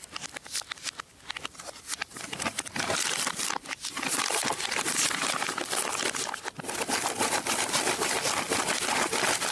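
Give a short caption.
Foil-lined plastic Nutella Biscuits pouch crinkling and rustling as it is handled and its open top is worked. The crinkling is irregular.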